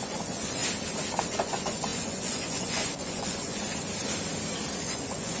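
A felt whiteboard eraser wiping across a whiteboard, a soft steady rubbing with faint scattered taps, over a steady high-pitched hiss.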